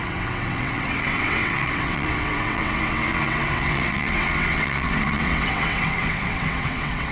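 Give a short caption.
Small motorcycle engine running on the move.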